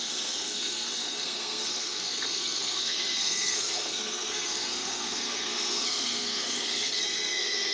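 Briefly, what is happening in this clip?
Tormach PSG612 surface grinder with a Norton 5SG 46H wheel grinding the steel top of a magnetic chuck flat under mist coolant.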